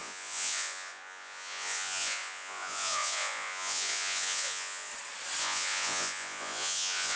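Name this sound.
road traffic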